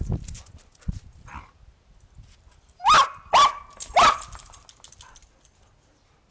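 A dog barking three times in quick succession, about half a second apart, each bark sharp and rising at its start. Before the barks there is a second of scuffling noise.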